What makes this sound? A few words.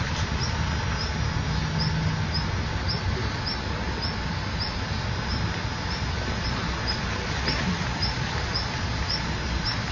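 chirping animal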